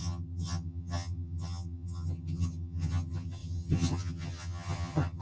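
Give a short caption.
An 11-watt LED bulb being screwed by hand into a plastic lamp socket.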